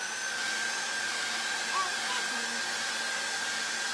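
Handheld hair dryer blowing steadily with a thin high whine over the rush of air, drying freshly applied ink on a T-shirt. It comes up to speed right at the start.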